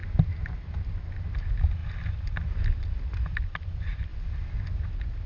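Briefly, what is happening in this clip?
Skis ploughing through deep powder snow, heard as a steady low rushing rumble mixed with wind buffeting the microphone of a pole-mounted camera, with scattered light ticks of snow spray striking the camera.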